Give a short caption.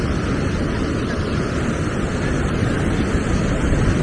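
Beach ambience: steady wash of surf with wind rumbling on the microphone and faint voices of people around.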